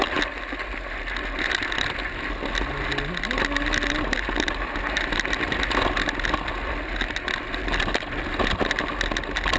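Wind rushing over the microphone and a mountain bike rattling and clattering as it rides fast down a rough dirt trail.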